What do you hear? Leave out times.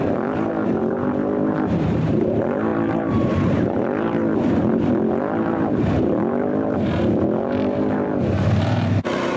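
ATV engines revving hard again and again, the pitch rising and falling in quick surges as the quads churn through deep mud holes.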